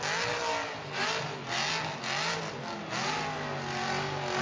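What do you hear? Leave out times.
LS V8 engine of a Holden VY ute held at high revs through a burnout, the rear tyres spinning on the pad, the engine repeatedly hitting the rev limiter.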